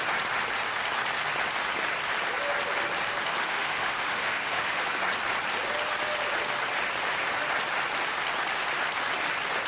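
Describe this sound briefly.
Concert audience applauding steadily.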